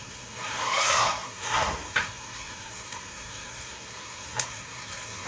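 A spatula scraping ginger-garlic paste out of a container: a few scrapes, then a sharp tap about one and a half seconds in and a couple of light clicks near the end.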